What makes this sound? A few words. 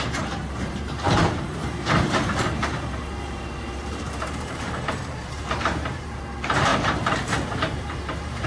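garbage truck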